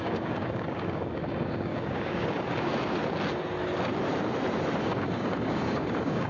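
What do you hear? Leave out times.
Wind rushing over the microphone of a moving motorcycle, with the motorcycle's engine running underneath.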